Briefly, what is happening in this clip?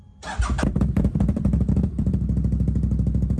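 CFMoto ATV's V-twin engine idling steadily close to the microphone.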